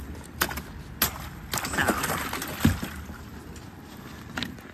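A pole jabbing down through thin skim ice, breaking it up: sharp cracks and knocks about every half second, then a louder strike near the middle and one more later, over a low steady rumble.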